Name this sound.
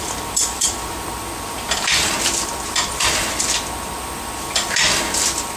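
parrot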